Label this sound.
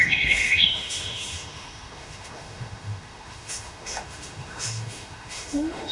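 bird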